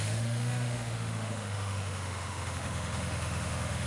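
Engine of a rubber-tracked rice carrier running steadily while it moves under a heavy load of rice sacks, with a brief rise and fall in pitch in the first second.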